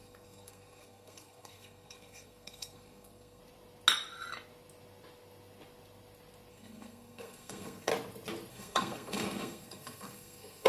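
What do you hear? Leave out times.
Sliced onions tipped into hot oil and ghee in a nonstick pot and frying with a faint sizzle.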